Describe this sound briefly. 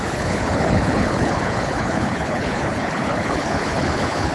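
Sea waves breaking and washing up a sandy shore.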